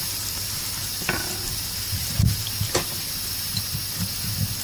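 Paring knife slicing through a peeled pear and knocking against a plastic cutting board: a few faint clicks and one soft thud about two and a half seconds in.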